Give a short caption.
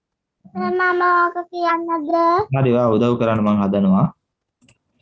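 Speech only: voices talking.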